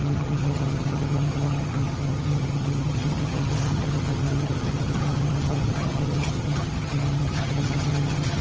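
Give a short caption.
Fried rice sizzling in a pan as a wooden spatula stirs it and scrapes and taps against the pan, over a steady low hum.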